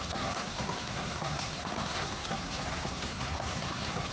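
Light rain falling: scattered drops patter irregularly over a faint steady hiss.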